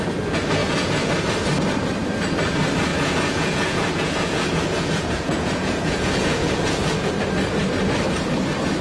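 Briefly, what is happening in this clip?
Freight cars rolling past at steady speed, a continuous rumble and rattle with wheels clicking over rail joints.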